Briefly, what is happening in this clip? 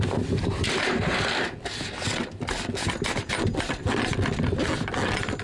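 Rustling and footsteps through tall grass and brush, with frequent clicks and knocks from a folding aluminium fishing platform and its leg poles being carried and handled.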